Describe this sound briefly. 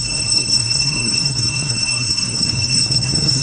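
Steady high-pitched insect drone holding several pitches at once over a low rumble.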